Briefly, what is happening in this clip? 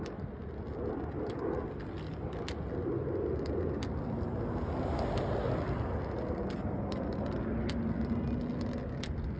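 Road traffic on a wide multi-lane road: steady tyre and engine noise.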